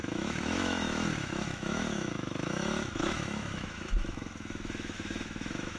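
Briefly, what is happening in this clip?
Honda CRF four-stroke dirt bike engine heard from on the bike, revving up and down as it is ridden hard along a rough trail, with clatter and knocks from the bike over the ground.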